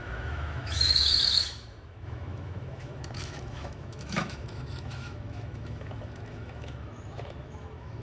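Electric hair clipper buzzing steadily as it cuts hair over a comb. About half a second in there is a short, loud, high bird call.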